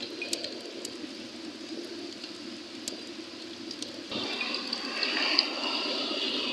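Wood campfire crackling with a few sharp pops over the steady rush of a stream; the water sound gets louder about three and a half seconds in.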